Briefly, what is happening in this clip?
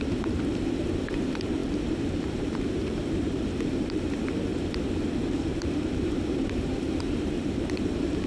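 Heavy rain falling steadily.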